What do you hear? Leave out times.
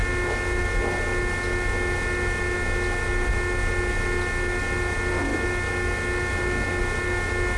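Steady electrical hum: several held tones, low and high, running unchanged over a low rumble.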